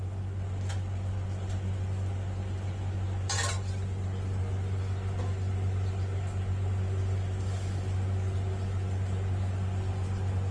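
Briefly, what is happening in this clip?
Steady low machine hum of commercial kitchen equipment at a dosa griddle.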